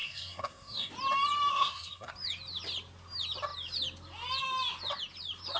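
Chickens clucking and calling, with many short high peeps and two longer drawn-out calls about half a second in and near four and a half seconds in.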